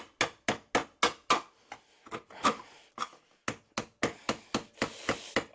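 Rapid, repeated blows of a metal multi-tool's saw blade stabbing down onto the lid of a rusted steel can, about four hits a second, slowing to a few scattered hits in the middle before picking up again. The blade is not cutting through the lid.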